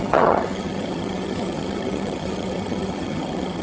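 A single sharp knock of a seasoning shaker set down on the countertop, with a brief ring, followed by quiet kitchen room tone with a faint steady hum.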